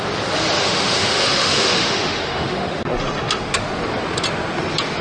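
Truck assembly-line factory ambience: a steady din that drops in level just after the start, with five or six sharp clicks from parts and tools being handled in the last two seconds.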